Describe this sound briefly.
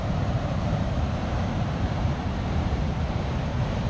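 Ocean surf breaking and washing over a rocky shore: a steady, loud rush with wind on the microphone.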